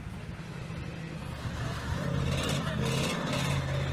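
Ride monster truck's engine running as it drives across a dirt track, growing louder about two seconds in as the truck comes closer.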